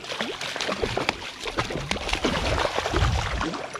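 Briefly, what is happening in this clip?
Hooked pink salmon splashing and thrashing in shallow, flowing river water, a run of irregular sharp splashes over the steady rush of the current.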